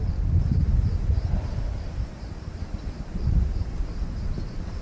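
Insects chirping in a steady pulsing rhythm, a few pulses a second, over a louder low rumble that rises and falls and eases off in the middle.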